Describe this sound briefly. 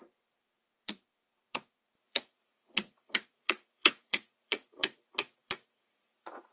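Small magnetic balls clicking as they snap onto a magnetic-ball model: sharp single clicks at uneven intervals, some loud.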